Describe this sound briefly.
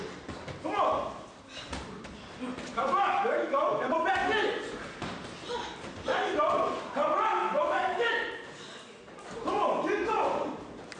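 Boxing gloves landing punches in a sparring bout: scattered sharp thuds and slaps, mixed in with men's voices.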